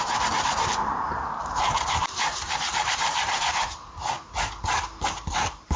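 Sketching on a notebook page close to the microphone: runs of quick back-and-forth scratchy strokes, several a second, with a short pause about a second in. Over the last two seconds the strokes come singly and further apart.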